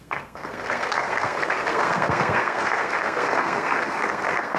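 Audience applauding. It starts within the first second, builds quickly to a steady clapping, and then cuts off abruptly.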